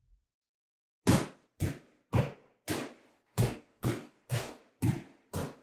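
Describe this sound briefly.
A blunt steel arming sword, a dueling sword for full-contact combat, repeatedly striking a hanging heavy punching bag, each hit a sharp thwack.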